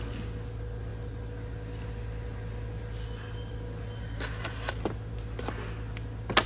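Steady low hum of an electric pottery wheel's motor, with a couple of short, light knocks about four and a half and six seconds in.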